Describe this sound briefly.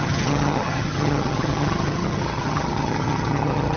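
Can-Am ATV engine running under load through mud.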